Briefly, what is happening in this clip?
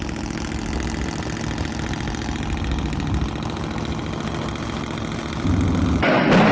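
Pickup truck engine running steadily as the truck cruises along a road.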